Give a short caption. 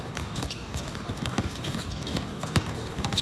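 Pickup basketball game on a hard outdoor court: the ball bouncing and knocking and sneakers squeaking in brief high chirps.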